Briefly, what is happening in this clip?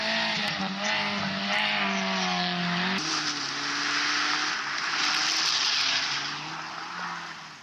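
Small rally cars driven hard on a tarmac course, one after another: engines revving high and dropping again and again through the gears and corners, with tyres squealing. The engine note changes abruptly a few times as one car gives way to another.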